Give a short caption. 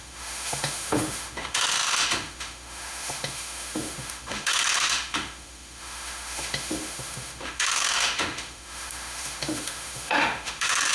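The 1951 Vincent Rapide's V-twin, barrels refitted without cylinder heads, being turned over slowly by hand, turning smoothly with nothing binding.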